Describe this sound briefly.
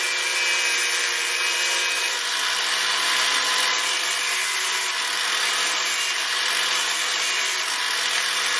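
Angle grinder running steadily, its abrasive disc grinding down a small steel lock washer clamped in a vise, to narrow it so it fits the recess in the bike's fork.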